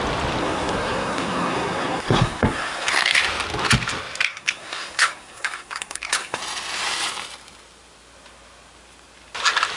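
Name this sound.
match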